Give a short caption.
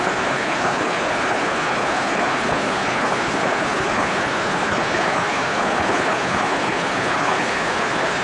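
Steady rush of river water spilling over a low rock ledge in the Spring River.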